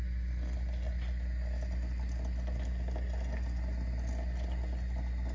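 Just-boiled water being poured slowly from the large kettle of a stainless-steel Turkish double teapot (çaydanlık) into the small brewing pot over the tea leaves: a steady pouring splash.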